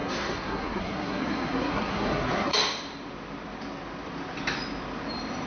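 Wire doors of plastic dog crates being unlatched and swung open, metal rattling and clinking, with one sharp clank about two and a half seconds in.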